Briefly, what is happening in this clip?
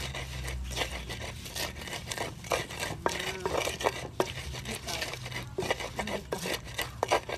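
A pestle pounding and grinding roasted peanuts and red chillies in a wide, shallow mortar. Irregular knocks and crunching scrapes as the nuts are crushed for rojak peanut sauce.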